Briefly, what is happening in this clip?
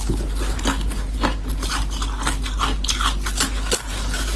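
Thin discs of frozen ice, one set with basil seeds, being bitten and chewed: many sharp cracks and crunches in an uneven series, over a steady low hum.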